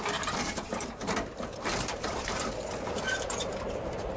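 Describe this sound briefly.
Dense, irregular clattering and knocking.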